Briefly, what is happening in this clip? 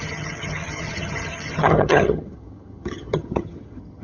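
Tap water running into a clear plastic tub in a stainless steel sink.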